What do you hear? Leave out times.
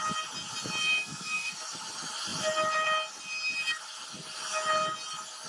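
CNC router spindle running as its bit carves a relief pattern into a wooden board: a steady cutting hiss with a pitched whine that comes and goes several times.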